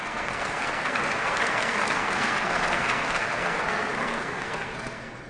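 Audience applauding in a concert hall, the clapping building quickly at the start and dying away near the end.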